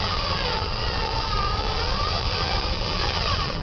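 Small electric motor and gearbox of an RC model dump truck whining as it drives over dirt, the pitch rising and falling with the throttle. The noise eases off just before the end.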